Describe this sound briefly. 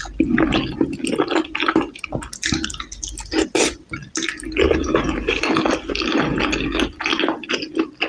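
Close-up wet chewing of rice and chicken in red chilli sauce, with moist smacking and crackly mouth clicks for most of the stretch.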